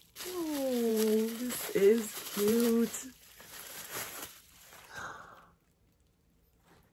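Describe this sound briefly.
Paper crinkling and tearing as a small gift is unwrapped.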